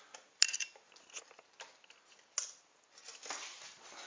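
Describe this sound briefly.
Light clicks and knocks of a small homemade plastic toy car being picked up, turned around and set down by hand: polystyrene-plate wheels and plastic parts knocking.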